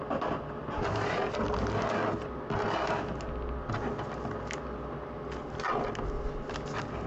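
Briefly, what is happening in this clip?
Sealed foil trading-card packs (2013 Topps Update hobby packs) being shuffled and restacked on a tabletop.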